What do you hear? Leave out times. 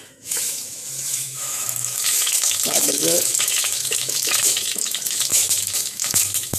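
Hot oil sizzling in a stainless-steel pressure cooker as mustard seeds splutter in it.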